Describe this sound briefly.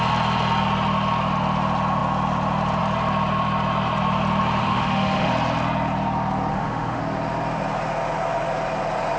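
Volvo Penta 4.3 V6 marine engine, a newly installed replacement, idling steadily.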